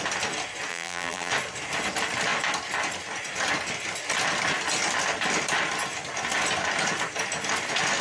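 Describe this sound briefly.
Small geared electric motor turning a crank and linkage rod that drives a cart axle, giving a continuous run of ratcheting clicks and mechanical clatter.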